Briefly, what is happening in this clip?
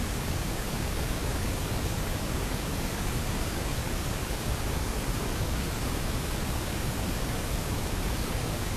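Steady, fairly loud static hiss with no other sound: electrical noise on the recording's audio input.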